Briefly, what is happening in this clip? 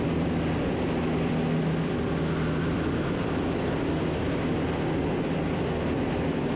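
Cessna 152's four-cylinder Lycoming engine and propeller droning steadily in level cruise, heard inside the cockpit, with no change in power.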